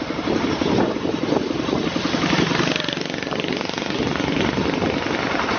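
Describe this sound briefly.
Tractor engine chugging steadily as it pulls a loaded passenger trailer over a bumpy dirt road, with a rapid pulsing rattle and rushing noise over it.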